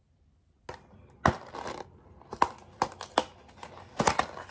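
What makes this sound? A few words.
coffee capsules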